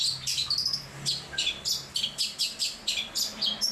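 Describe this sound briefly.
Cendet (long-tailed shrike) singing a loud, fast, unbroken chatter of rapid chirps.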